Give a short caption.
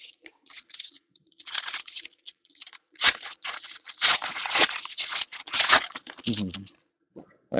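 Football trading-card packs being torn open by hand and their wrappers crinkled, in two bouts of ripping and rustling, each starting with a sharp crack.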